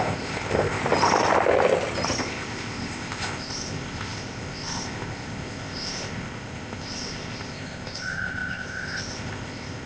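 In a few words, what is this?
animal chirp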